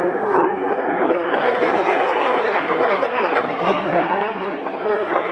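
Loud steady roar of F-16 fighter jets passing overhead, easing slightly near the end.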